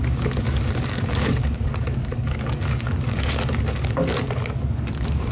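Plastic pet-store bag crinkling as crickets and egg-crate cardboard pieces are tipped out of it into a clear plastic critter keeper, with many small irregular taps and rustles as the cardboard slides against the plastic.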